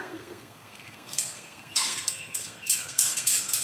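A small bird chirping in a rapid series of short, high-pitched notes, starting about a second in and running on until near the end.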